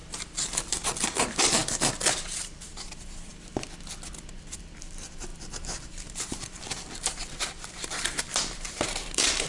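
Small knife slitting packing tape along the seam of a cardboard box: a run of scratchy cutting strokes and taps on the cardboard, louder about a second in and again near the end.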